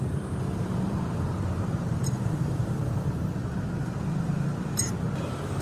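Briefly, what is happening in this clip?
Steady low rumble of road traffic, with a few light clinks of a metal spoon against a plate.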